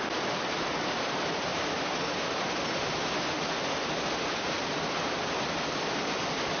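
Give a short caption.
Loud, steady rush of a whitewater river in a gorge.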